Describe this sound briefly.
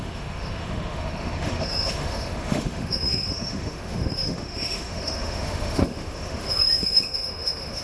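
Diesel shunter 507 moving slowly at low speed, its engine running with a steady low rumble.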